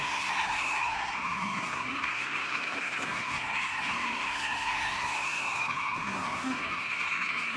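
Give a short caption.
BMW E36 328i's straight-six engine revving again and again in rising sweeps while its rear tyres squeal without a break as the car drifts.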